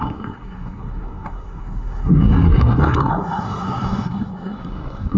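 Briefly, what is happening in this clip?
Scuba diver breathing through a regulator underwater: a short hissing inhale.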